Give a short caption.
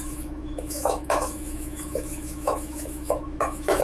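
Thick urad dal batter being beaten in a bowl, with irregular runs of clicks and scrapes against the side of the bowl, pausing now and then.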